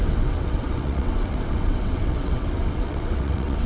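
Steady low background rumble of the lecture room, with a few faint ticks and no speech.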